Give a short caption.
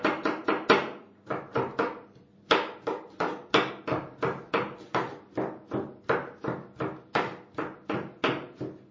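Knife chopping garlic cloves on a wooden cutting board.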